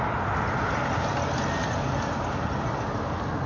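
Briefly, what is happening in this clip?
Traxxas TRX-4 RC crawler pushing through deep dry leaves and brush: a steady rustling, crunching noise.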